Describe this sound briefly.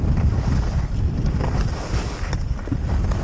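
Wind buffeting a skier's worn action-camera microphone while skiing downhill: a steady low rumble of wind noise.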